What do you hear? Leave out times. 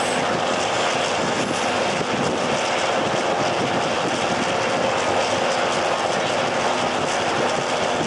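Steady drone of an EMD MP15DC diesel-electric locomotive's 12-cylinder diesel engine and running gear, heard from inside the cab, even and unbroken.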